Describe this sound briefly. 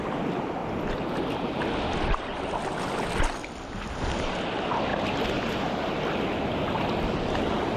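Waves surging and washing around rocks.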